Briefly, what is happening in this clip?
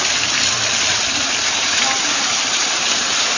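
Small waterfall spilling off a rock ledge, a steady rush of falling water splashing onto the rock below.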